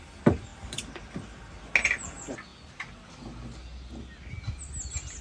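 Small birds chirping, with a quick run of high, falling chirps near the end, over light knocks and clinks of eating at a wooden table; the sharpest knock comes about half a second in.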